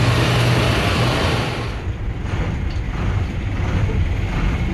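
Bus running, a steady low engine and road rumble.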